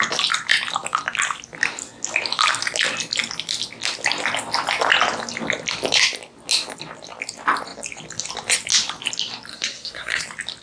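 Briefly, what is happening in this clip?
Hands massaging wet blended fruit pulp over bare skin: irregular squelching and rubbing strokes.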